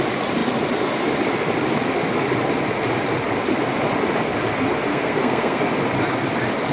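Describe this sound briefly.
Stream water running steadily, an even rushing with no let-up.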